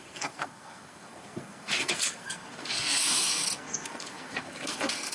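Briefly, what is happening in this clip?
A doorknob turned and the latch clicking as a door is opened.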